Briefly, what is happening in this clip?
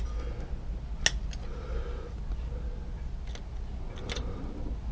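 Small metal clicks and taps of a screwdriver and spanner working a rocker-arm adjusting screw and its locknut on a Volvo Penta KAD 44 diesel, setting the valve clearance.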